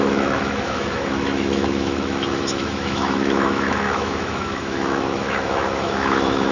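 A steady low motor hum, with faint voices in the background.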